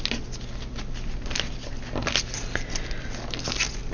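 Paper pages rustling, with scattered short crackles and light clicks, as punched pages are pressed onto a Cinch binder's open wire rings.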